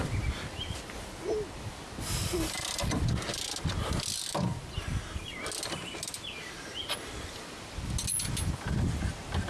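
Ratchet clicking in quick runs as it turns the forcing screw of a C-frame ball joint press on a truck's front suspension, with scattered metal clanks from the steel press and handle.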